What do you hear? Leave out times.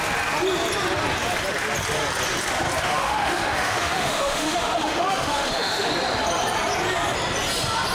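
Basketball game sound echoing in a gymnasium: a ball bouncing on the hardwood court amid players' and spectators' voices, with a few short high squeals through it.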